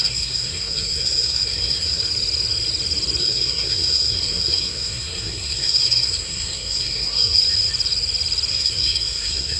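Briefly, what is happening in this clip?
Night chorus of crickets and other insects.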